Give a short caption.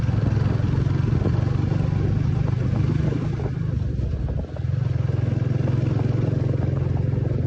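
Motorcycle engine of a Philippine tricycle (motorcycle with sidecar) running steadily as it rides along the street, heard from on board.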